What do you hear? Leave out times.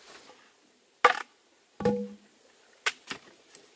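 Bamboo poles being struck and knocked: about a dozen irregular sharp knocks, a few with a short hollow ring.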